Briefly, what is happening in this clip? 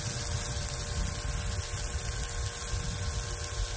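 Chicken sizzling on a portable grill.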